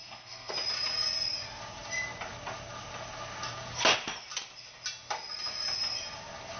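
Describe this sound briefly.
Impact fatigue drop test rig cycling: a steady motor and belt-drive hum.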